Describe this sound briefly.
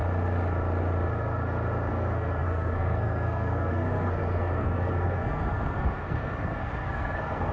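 Yamaha Kodiak 450 ATV's single-cylinder four-stroke engine running steadily while the quad rides along a dirt trail.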